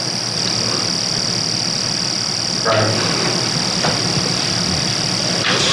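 Steady background: a high-pitched whine and a low electrical hum, with a short faint sound about two and a half seconds in.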